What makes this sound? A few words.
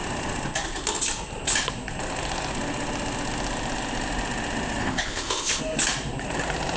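sewing machine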